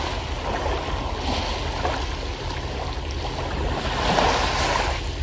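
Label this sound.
waves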